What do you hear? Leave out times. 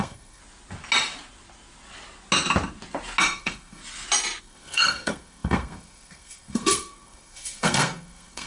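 Kitchen dishes, containers and utensils knocking and clinking as they are moved about and set down on a counter: about ten separate clatters, one with a brief metallic ring.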